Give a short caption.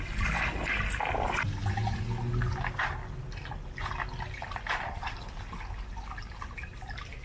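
Water splashing and dribbling as hands scoop and rub soaked chickpeas in a basin of water.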